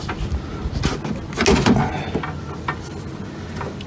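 Rubber washer hoses being worked off the plastic outlets of an old windscreen washer pump: faint rubbing and small clicks, with one sharp knock a little over one and a half seconds in.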